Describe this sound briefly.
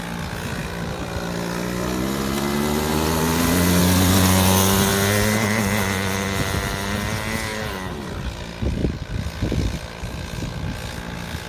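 Go-kart engine revving up and down as the kart drifts in circles, its pitch rising and falling with the throttle.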